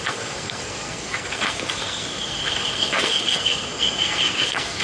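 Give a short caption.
Knife blade shaving and cutting into a wooden stick in short, faint strokes and clicks. A steady high insect hum runs underneath.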